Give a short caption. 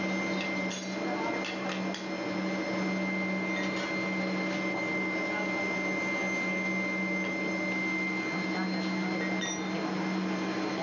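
Steady drone of foundry machinery, with a few scattered sharp knocks as moulding sand is rammed into a steel flask by hand.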